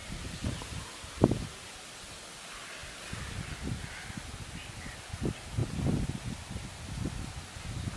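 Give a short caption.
Handling noise from a handheld camera being moved.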